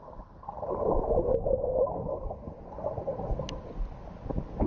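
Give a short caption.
Muffled rushing and gurgling of water heard through a camera held underwater in shallow water, swelling and easing as it moves, with a few sharp knocks.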